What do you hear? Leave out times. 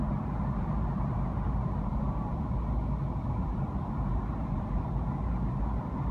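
Car engine idling, heard from inside the cabin as a steady low rumble.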